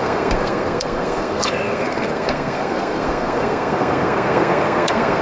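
Sea water washing and lapping around a small boat in a steady wash, with four sharp clicks scattered through it.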